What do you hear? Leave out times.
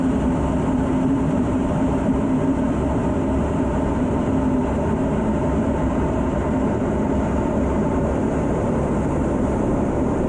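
Steady rumble and rush of engine and airflow noise inside an F-16's cockpit in flight.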